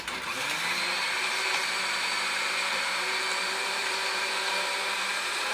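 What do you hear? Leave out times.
Countertop blender puréeing avocado and milk: a few clicks as the jar is seated.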